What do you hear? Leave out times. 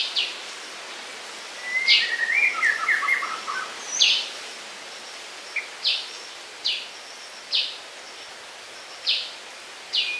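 Birds chirping and singing.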